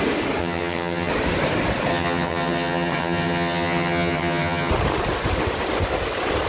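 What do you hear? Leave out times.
Shallow mountain river rushing steadily over boulders in white-water rapids.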